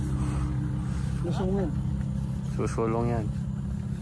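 A steady low engine-like drone runs throughout, with a person's voice twice, briefly.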